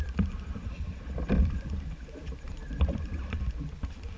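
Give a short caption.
Wind buffeting the camera microphone over water washing along a small boat's hull at sea, a steady low rumble broken by three short thumps.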